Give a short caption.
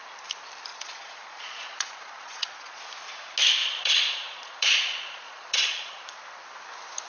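Airsoft guns firing.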